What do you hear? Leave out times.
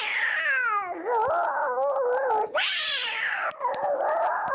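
A man's voice imitating two cats fighting.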